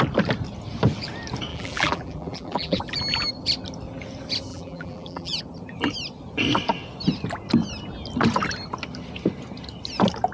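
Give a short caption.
Irregular small knocks and clicks from a rowboat and its oars as it is held in place on the water.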